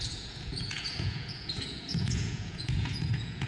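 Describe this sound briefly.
Basketball bouncing on a gym court in irregular thumps as it is dribbled and passed, with sneakers squeaking in short high chirps.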